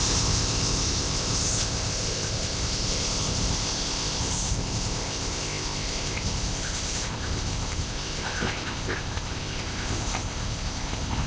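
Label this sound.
truck engine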